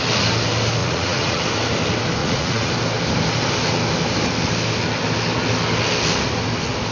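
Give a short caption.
Airbus C295M's twin Pratt & Whitney PW127G turboprop engines running with a steady propeller drone.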